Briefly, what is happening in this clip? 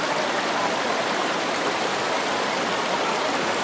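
A shallow, rocky stream running over stones, heard as a steady rushing of water.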